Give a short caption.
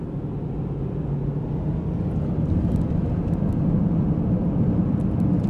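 Inside a moving car: a steady low hum of engine and road noise that grows gradually louder.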